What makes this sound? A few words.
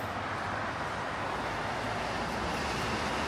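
vehicles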